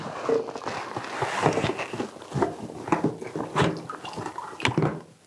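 Rinse water from a portable washing machine's drain tube pouring into a plastic bucket, splashing in an uneven stream. The flow dips near the end.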